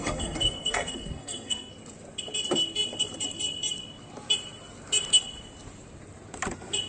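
Suzuki Gixxer SF motorcycle coming to a stop: the riding noise of wind and engine dies away within the first second or so. After that a high-pitched tone sounds on and off, with several light clicks.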